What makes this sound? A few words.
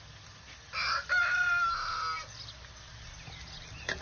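frying pan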